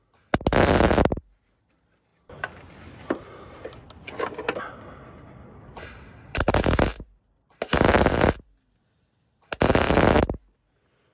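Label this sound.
MIG welder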